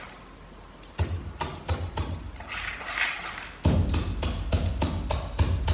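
Wooden pestle pounding in a mortar: a series of dull, regular thuds, about three to four a second, that start about a second in and become louder past halfway.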